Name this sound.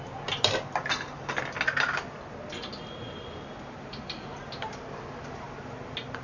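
kitchen utensils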